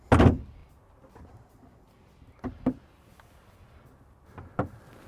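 Boat console access hatch shut with one solid clunk, followed by a few lighter clicks of its latch and panel.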